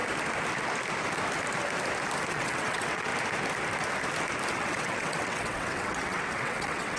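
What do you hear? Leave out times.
An audience applauding steadily, many hands clapping at once in a dense, unbroken stream.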